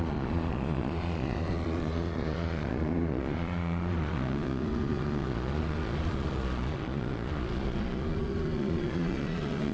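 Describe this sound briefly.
Motorcycle engine running hard and revving.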